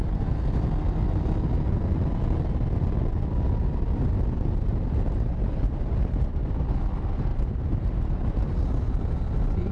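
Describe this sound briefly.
Wind rushing over the microphone of a moving motorcycle, with the Yamaha MT-09's three-cylinder engine faint beneath it, its pitch drifting slowly up and down as the bike cruises.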